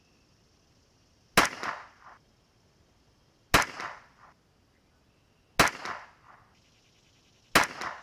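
A CZ 457 bolt-action rifle firing .22LR match rounds: five sharp shots about two seconds apart. Each shot is followed by a short echo.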